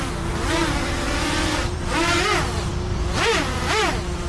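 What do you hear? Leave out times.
AxisFlying KOLAS 6 six-inch FPV quadcopter with folding propellers and inverted motors, flying: a steady hovering buzz.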